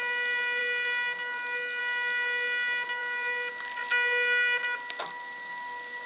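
Zebra ZM400 thermal label printer printing its sensor profile during calibration: the stepper motor driving the media gives a steady high whine with overtones. A few sharp clicks come about three and a half and five seconds in, and it is briefly louder between them.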